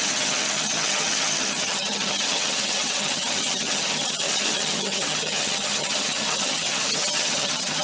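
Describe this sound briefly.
Hot air rework gun blowing a steady hiss of hot air onto an iPhone 6 logic board's NAND flash chip, heating it to melt the solder so the chip can be lifted off.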